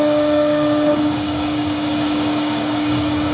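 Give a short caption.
CNC router spindle running steadily, its bit carving a floral relief into a wooden door panel: a constant hum under a noise haze.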